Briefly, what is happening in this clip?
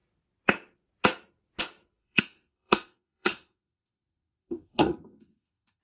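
Sharp wooden knocks as a carved banjo neck is handled: a few light knocks.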